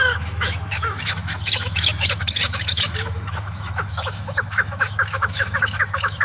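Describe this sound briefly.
Caged chukar partridges calling.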